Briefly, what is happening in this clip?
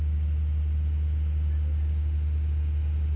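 A steady, low-pitched mechanical drone, like an engine running at a constant speed, holding unchanged throughout.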